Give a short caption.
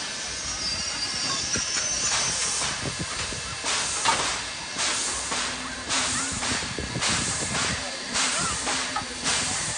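Steam locomotive letting off steam.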